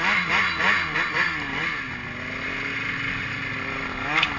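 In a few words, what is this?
snowmobile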